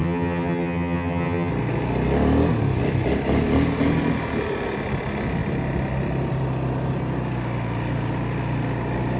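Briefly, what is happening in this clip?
ATV engine running steadily while being ridden.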